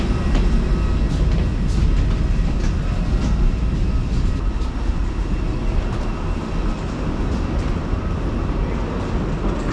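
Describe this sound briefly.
Steady low rumble with a faint whine, with scattered clicks of footsteps and rolling suitcase wheels along the floor of an airport boarding bridge.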